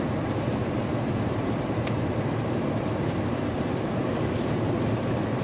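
Steady cabin noise inside an Airbus A350 airliner on its landing approach: engine and airflow noise, mostly low in pitch, with a few faint clicks.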